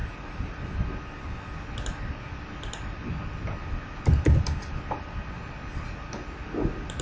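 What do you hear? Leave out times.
Sparse keystrokes on a computer keyboard, single clicks with long gaps between them.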